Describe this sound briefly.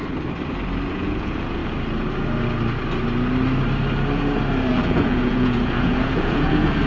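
Isuzu NPS 75-155 4x4 truck's turbo-diesel engine running slowly on a steep rocky track, held back by its exhaust brake on the descent, with a few sharp knocks from the rocks.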